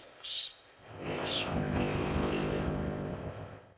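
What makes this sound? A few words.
ocean wave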